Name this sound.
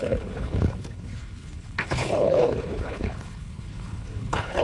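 pot stirring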